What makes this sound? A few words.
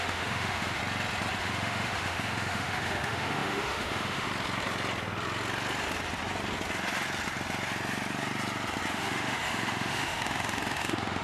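lawn mower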